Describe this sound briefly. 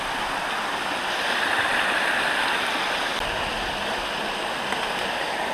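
Small creek cascading down a rock channel.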